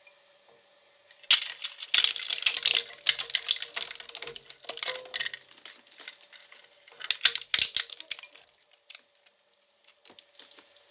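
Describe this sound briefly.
Twin-shaft shredder cutters catching and tearing apart a Hot Wheels toy transport truck.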